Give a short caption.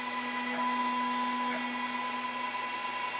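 CNC router spindle running and cutting pockets into UHMW plastic.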